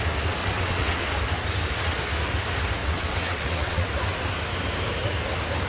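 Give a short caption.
Tank wagons of a freight train rolling past on the rails, a steady rumble of wheels on track.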